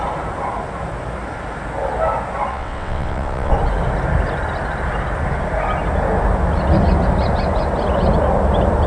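Outdoor ambience of a low, steady rumble with birds calling over it, including a quick run of high chirps about six and a half seconds in.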